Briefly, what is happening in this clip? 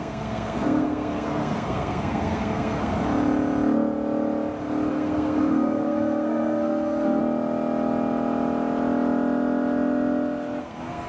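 Opel Omega B's 3.2 V6 engine with a Jetex rear silencer and K&N air filter, pulling along the road. Its note rises and falls repeatedly as the car accelerates and eases off.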